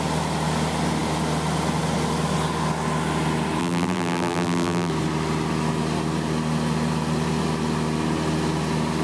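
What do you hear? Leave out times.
Light aircraft's engine and propeller droning steadily in flight, heard inside the cabin.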